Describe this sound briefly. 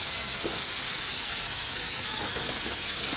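Steady hissing background noise with a few faint clicks.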